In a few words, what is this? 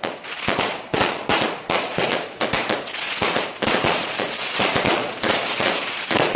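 fireworks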